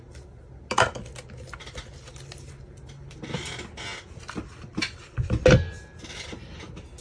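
Paper-craft handling on a wooden tabletop: scattered small clicks and taps, a short stretch of paper rustling, and one sharp knock a little before five and a half seconds in as a handheld craft punch and paper pieces are moved about.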